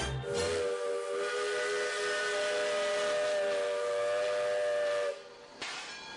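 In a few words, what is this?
steam whistle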